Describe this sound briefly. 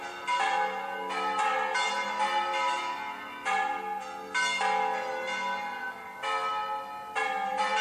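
A festive peal of the several church bells in the bell tower of the Mezquita-Catedral de Córdoba: many bells struck in quick, irregular succession, their tones ringing on and overlapping, with a steady low hum from the largest bell underneath.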